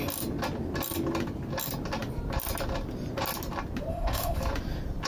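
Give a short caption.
Hand socket ratchet clicking in short irregular runs of back-strokes as it turns a bolt.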